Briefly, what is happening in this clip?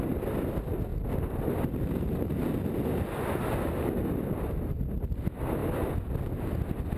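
Strong wind in a blizzard buffeting the microphone.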